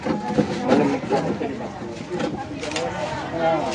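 Indistinct chatter of several people's voices, with no clear words.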